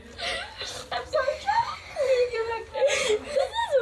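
Young people laughing and making wordless vocal sounds, with a long wavering voiced note in the second half.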